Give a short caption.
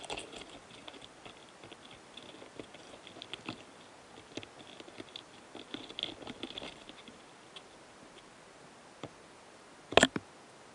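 Flower longhorn beetles recorded very close up, making fine, fast scratchy clicks and ticks in irregular runs, the courtship and mating sound of the pair.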